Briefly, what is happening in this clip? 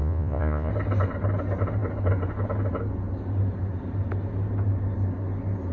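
Hookah water bubbling in the base as smoke is drawn through the hose: two long pulls.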